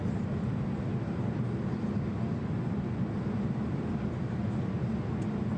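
Steady low cabin rumble heard from a window seat over the wing of a Boeing 787-8 Dreamliner descending on approach with flaps extended.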